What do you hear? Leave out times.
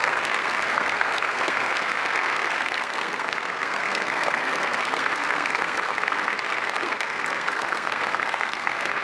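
Audience in a concert hall applauding steadily.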